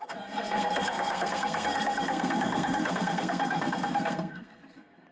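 Cummins QSL9 inline-six diesel engine spinning with a loud, fast, even mechanical whir and a steady whine for about four seconds, then cutting off and winding down about four and a half seconds in.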